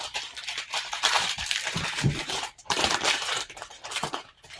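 Plastic shrink wrap crinkling and tearing as it is picked at and pulled off a book, in an irregular crackle.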